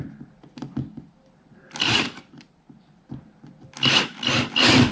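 Cordless drill driving a small screw into a car's side skirt in short bursts: one brief run about two seconds in, then several quick pulses from about four seconds on, the loudest part, after a few faint handling clicks.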